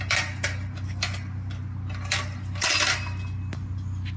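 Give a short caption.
Chain-link fence clinking and rattling against its metal post.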